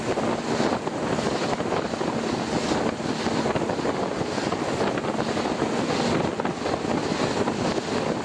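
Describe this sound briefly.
Small motorboat under way: its engine running steadily, mixed with wind buffeting the microphone and water rushing past the hull.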